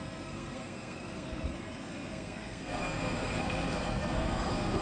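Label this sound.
aircraft engine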